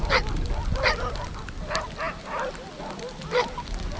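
A team of sled dogs yelping and barking in short, separate calls, excited and eager to run.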